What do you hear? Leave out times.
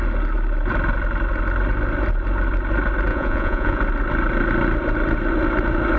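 Dirt bike engine. A run of sharp knocks and clatter comes first.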